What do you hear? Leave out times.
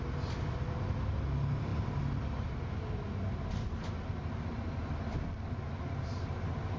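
Engine drone of a double-decker bus heard from inside the upper deck, with a faint wavering whine and scattered small clicks and rattles from the bus body and fittings.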